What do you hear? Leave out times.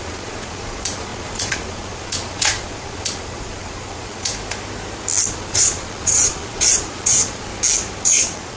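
Shimano Sephia BB C3000SDH spinning reel being worked by hand: a few sharp clicks.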